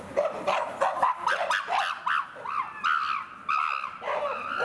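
Chimpanzees screaming: a rapid string of short, high yelping calls that rise and fall in pitch, several a second, with calls overlapping around the middle.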